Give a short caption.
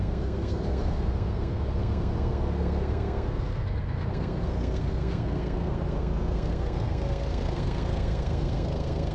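Racing kart engine running hard, heard up close from the kart itself, its pitch shifting up and down as the kart is driven through corners.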